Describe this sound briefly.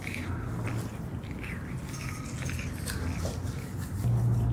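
Two-toed sloth biting and chewing a piece of green vegetable: faint, scattered crunches, a few in all, over a low steady hum.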